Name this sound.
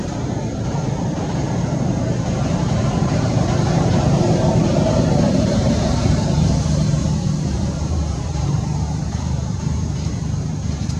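traffic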